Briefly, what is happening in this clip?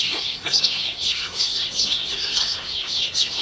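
A dense, continuous high chirping of many small birds, with Marans chickens clucking now and then under it.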